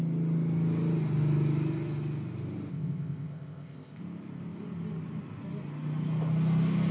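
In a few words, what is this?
vehicle engine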